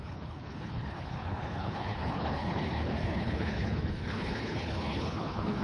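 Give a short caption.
A vehicle passing by.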